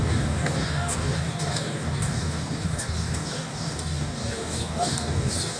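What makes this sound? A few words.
vehicle engine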